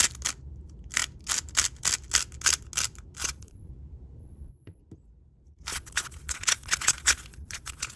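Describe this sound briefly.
Two MoYu WeiLong WR M plastic 3x3 speed cubes, one of them lubed with Angstrom lube, turned fast by hand one after the other so their turning sounds can be compared.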